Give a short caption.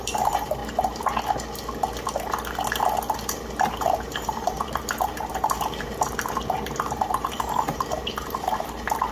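Water from a Keurig K25 single-serve coffee maker pouring in a thin stream into a ceramic mug, a steady trickling splash, as the machine runs water through during its descaling cycle. A faint steady hum sits underneath.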